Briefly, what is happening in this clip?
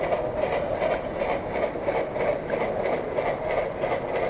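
Model train running along the track: a steady mechanical whir from the locomotive's drive and the wheels rolling on the rails, with a fast, even pulsing throughout.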